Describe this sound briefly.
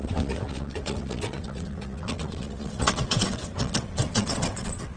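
SsangYong Rexton Sports pickup's diesel engine running under load as it tows a camping trailer up a snowy slope, the engine note growing fainter as it pulls away.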